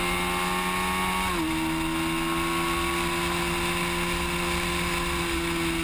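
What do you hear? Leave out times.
Sportbike engine running hard at high revs at track speed, with wind rushing over the fork-mounted camera.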